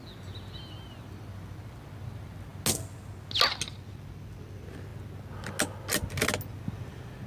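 A .22 LR rifle being fired at a brick target: two sharp cracks about three and nearly three and a half seconds in, a quick run of metallic clicks around six seconds, and a duller knock near the end.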